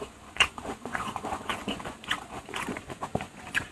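A person chewing and smacking his lips while eating pakhala, rice soaked in water, by hand: irregular wet mouth clicks, one sharper smack about half a second in.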